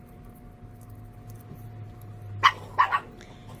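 A dog barking twice in quick succession, two short barks about a third of a second apart, over a faint steady background hum.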